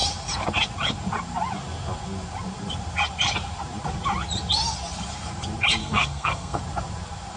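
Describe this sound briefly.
Animal squeaks and chirps in bursts of short, quick, high-pitched notes, with a few gaps between the clusters, over a faint steady hum.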